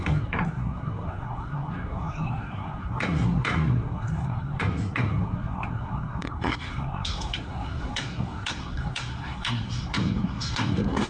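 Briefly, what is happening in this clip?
Hammer blows on the steel steering knuckle and kingpin of a Bedford truck's front axle.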